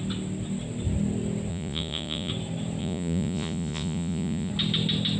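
Three short series of rapid high chirps from a small animal, over a steady high-pitched hum and a low drone; two sharp clicks a little after halfway.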